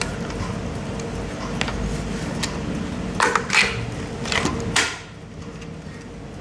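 A 1952 VEB Belca Belfoca folding roll-film camera being unfolded: a few sharp metal clicks as the front door is released and swings down, then a louder snap about five seconds in as the lens standard springs out and locks on its struts.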